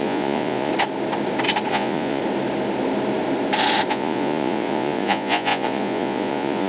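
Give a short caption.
Arc welder tack-welding square steel tubing.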